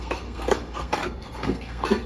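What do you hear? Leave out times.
Dogs eating dry kibble from bowls on the floor: irregular crunching and clicking of the kibble, with no clear rhythm.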